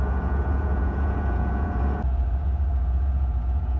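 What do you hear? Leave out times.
Inside a moving intercity coach: a loud, steady low rumble of engine and road.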